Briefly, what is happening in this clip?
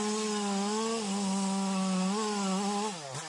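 Two-stroke chainsaw cutting into the trunk of a large anjili (wild jack) tree. The engine is held at high revs, its pitch dipping again and again as the chain bites into the wood.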